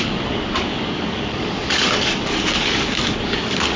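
Short crinkles and rustles of a plastic-bagged part being handled, the strongest cluster about two seconds in, over a steady hum of running aquarium equipment.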